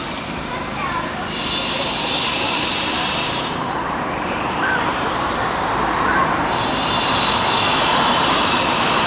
Tallinn, Mere puiestee - kids and workers
preschool kids play around Russian culture centre supervised by two kindergartners while workers repair the road. children, play, drill, Vene Kultuurikeskus